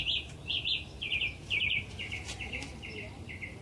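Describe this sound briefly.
Repeated high chirping.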